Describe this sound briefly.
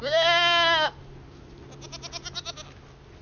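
Goats bleating.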